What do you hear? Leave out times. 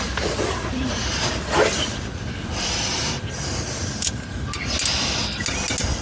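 Small parts being handled in an engine bay: soft rustling.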